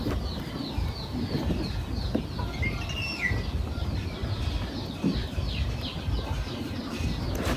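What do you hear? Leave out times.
Birds chirping and chickens clucking.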